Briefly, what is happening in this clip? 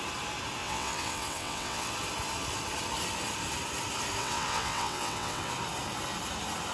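Band sawmill running, its blade sawing lengthwise through a mahogany log.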